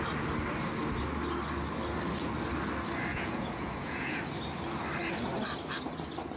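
Ducks calling: about five short calls at irregular intervals from about three seconds in, over a low rumble that fades after the first three seconds.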